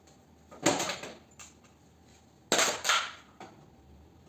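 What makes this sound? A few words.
drill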